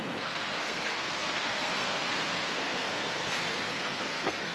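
A steady, even hiss with no pitch, and a faint click about four and a half seconds in.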